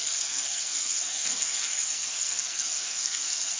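Oil sizzling in a kadhai as raw potato cubes fry with onion and spices: a steady, high-pitched sizzling hiss.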